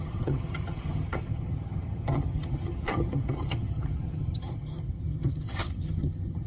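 Sharp clicks and knocks, about five, of hand work with a cordless drill at a stripped car door, the loudest near the start and about three seconds in, over a steady low wind rumble on the microphone.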